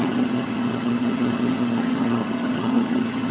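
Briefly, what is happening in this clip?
Drill press motor running with a steady hum while holes are bored into short pieces of 2x4, the bit now and then cutting into the wood.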